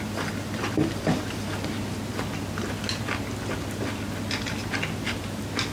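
Close eating sounds of a person eating from a bowl with chopsticks: chewing and scattered small clicks, with two louder soft knocks a little over half a second in.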